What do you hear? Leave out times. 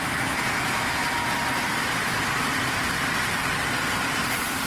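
Wickman six-spindle automatic bar lathe running, a steady mechanical drone of spindles and drives with coolant.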